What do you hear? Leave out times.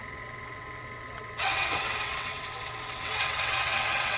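Lobster Elite tennis ball machine running, its electric motors giving a steady whine.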